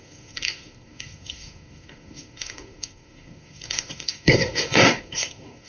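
Scissors snipping faintly through a folded plastic parachute sheet, then the thin plastic crinkling as it is handled and unfolded, with a sharp crackle about four and a half seconds in.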